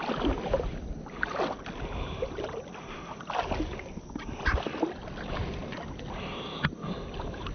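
Legs wading through shallow creek water, sloshing and splashing with each stride, about one step a second.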